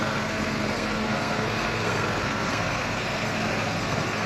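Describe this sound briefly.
Hürlimann H-488-T tractor's diesel engine running steadily under load while the Mengele 290 forage harvester it drives chops standing maize: a steady engine drone under a rushing hiss.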